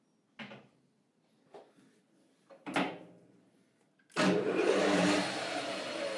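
A few short knocks, the loudest about three seconds in, then a metal lathe's spindle starts up about four seconds in, running loudly with a whir and gear whine as the four-jaw chuck spins up. The spindle comes up faster than wanted for facing the bar.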